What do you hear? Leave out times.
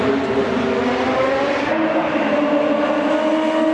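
A DTM race car's two-litre turbocharged four-cylinder engine running hard. Its note rises steadily in pitch as it accelerates.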